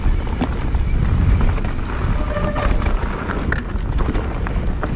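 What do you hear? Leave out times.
Mountain bike descending a wet, muddy trail: a constant rumble and rattle of tyres and bike over the ground.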